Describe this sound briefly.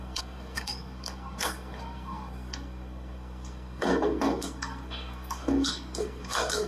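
Scattered sharp metallic clicks, taps and clinks of hand tools on steel engine parts as a vintage Vespa two-stroke engine is reassembled: a screwdriver on the clutch, a spanner on the cover bolts, the cylinder being fitted over the piston.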